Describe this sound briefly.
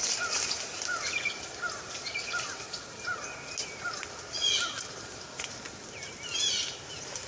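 Songbirds calling.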